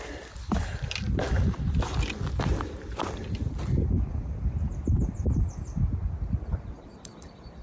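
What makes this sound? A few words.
footsteps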